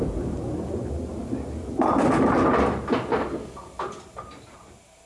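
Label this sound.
bowling ball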